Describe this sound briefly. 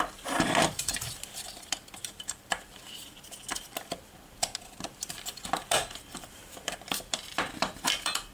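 Light clicks and metallic clinks of a belt sander's aluminium housing and small parts being handled and fitted together by hand.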